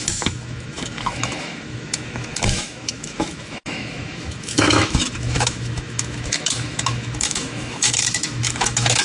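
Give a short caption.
Bridge support material being snapped and peeled off 3D-printed PLA parts by hand: irregular runs of small, sharp plastic clicks and cracks.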